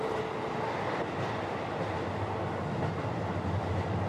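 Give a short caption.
KiHa 40 diesel railcar running, heard through an open window: a steady diesel engine drone under rushing running noise, with the wheels clicking over rail joints now and then.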